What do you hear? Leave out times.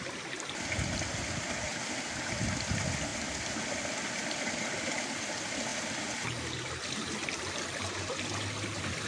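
Water running in a small stream or ditch, a steady trickling flow with no break.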